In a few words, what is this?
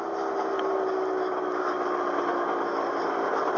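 gyrocopter engine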